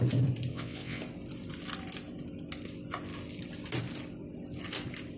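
Plastic cling film crinkling and crackling as gloved hands press and smooth it around a glass bowl, with one sharp snap about three and a half seconds in.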